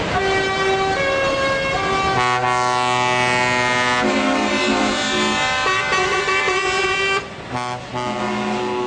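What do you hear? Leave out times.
Trucks pulling away with diesel engines rumbling.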